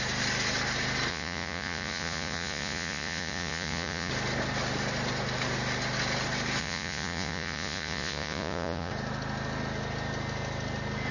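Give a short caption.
Craftsman lawn tractor engine running steadily under load as it tows a steel land plane scraping through driveway gravel.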